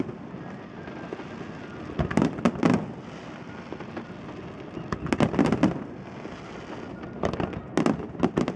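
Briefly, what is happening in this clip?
Fireworks display.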